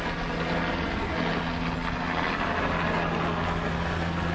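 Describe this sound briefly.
A motor vehicle's engine running, a loud, steady low drone with a constant hum.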